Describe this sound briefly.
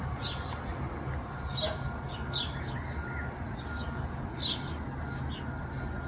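Small birds chirping outdoors.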